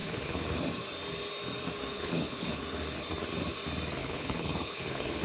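Electric hand mixer running steadily, its beaters whisking a heavy-cream mixture in a bowl.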